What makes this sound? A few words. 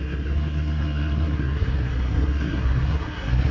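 car engine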